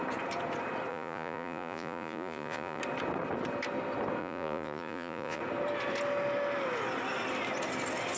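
A vehicle engine running steadily with a constant hum, a short drop in pitch around the middle, and scattered sharp clicks over it.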